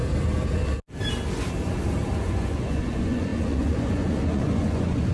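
Steady low rumble with hiss, like vehicle traffic or workshop machinery, broken by a short dropout about a second in.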